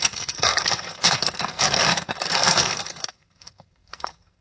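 Crinkly plastic chip bag rustling and crackling as it is handled and lifted, dense for about three seconds, then a few faint clicks.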